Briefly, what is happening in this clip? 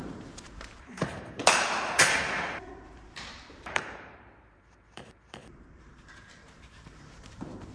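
Cricket ball and bat impacts echoing in an indoor net hall.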